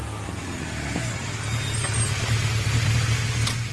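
A motor vehicle's low engine rumble and road noise that grows louder towards the end, like a car approaching and passing, then fades.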